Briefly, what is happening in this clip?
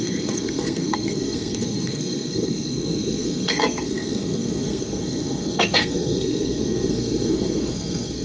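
A steady, high insect chorus over a low, even background haze.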